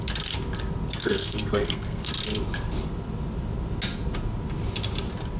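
Ratchet of a torque wrench clicking in three short bursts about a second apart, then a few single clicks, as bolts on an R53 MINI Cooper S cylinder head are tightened to about 28 N·m.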